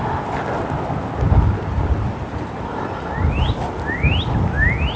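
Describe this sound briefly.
A songbird singing faintly.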